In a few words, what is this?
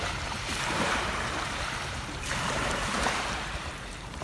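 waves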